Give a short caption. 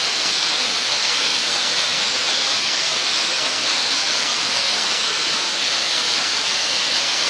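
Waterfall rushing steadily, several streams falling over a rock face into a pool.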